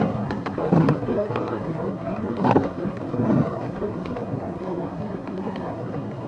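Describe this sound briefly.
Open safari vehicle driving along a rough dirt track: steady engine and road noise with frequent knocks and rattles from the bumps.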